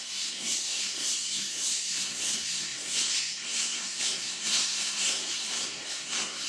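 Repeated scraping strokes on the floor, about two a second, during floor work after the carpet has been pulled up; the sound cuts off suddenly at the end.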